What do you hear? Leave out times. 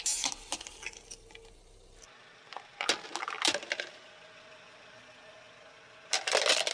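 Hard plastic toys cracking and crunching under a car tyre as it rolls over them. The sound comes in about six separate bursts of sharp crackling, each a few crushes long.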